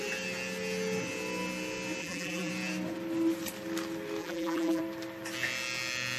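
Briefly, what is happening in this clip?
Electric tattoo machine buzzing steadily as it inks skin.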